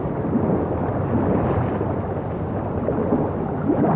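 Underwater ambience: a steady low rushing noise, without any tune or voice.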